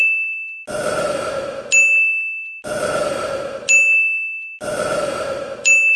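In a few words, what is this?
burp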